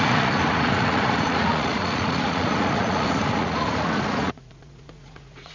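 Loud, steady vehicle noise that cuts off suddenly about four seconds in, leaving a quiet room with a faint steady hum and a few light clicks.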